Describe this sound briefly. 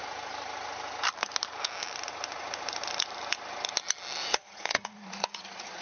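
A car's engine running as its tyre rolls over plastic toys, with sharp cracks and crunches as the plastic breaks, several times. The engine sound changes abruptly from clip to clip.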